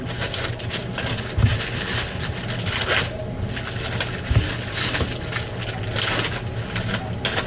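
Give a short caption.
Trading-card pack wrappers crinkling and tearing as packs are opened, with cards rustling as they are handled. A few soft knocks, about five spread through, as cards are set down on a stack on the table.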